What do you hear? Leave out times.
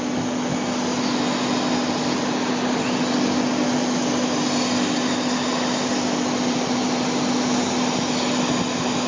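CNC router spindle milling copper: a steady hum with a constant hiss of cutting and a few faint ticks.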